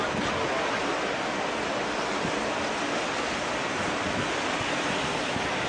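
Steady rush of wind on the microphone over the murmur of a large crowd.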